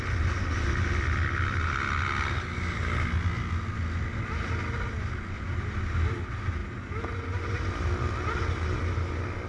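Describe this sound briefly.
A motorcycle engine running at road speed, with wind rushing over the microphone.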